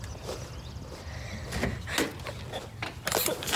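Handling noise from a moving phone microphone, with a single sharp click about halfway through and a few clicks and knocks near the end.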